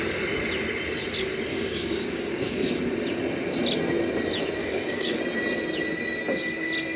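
Passenger train's coaches rolling away on the rails, a low rumble with a faint steady whine, slowly fading. Birds chirp throughout in short, quick downward notes.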